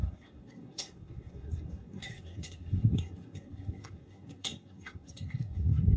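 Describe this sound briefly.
A metal fork clicking and scraping against a plate as fish is picked apart, a quiet scatter of light irregular clicks with a few soft low thumps in between.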